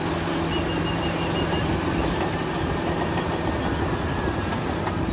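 Caterpillar D9T crawler bulldozer at work: its diesel engine runs at a steady drone under a continuous clatter as it pushes dirt.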